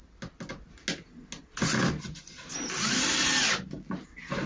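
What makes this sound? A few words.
cordless drill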